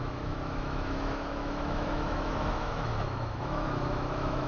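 Honda CB500F's parallel-twin engine running while under way at a steady pace, with wind noise rushing over the microphone. The engine note shifts a little about three and a half seconds in.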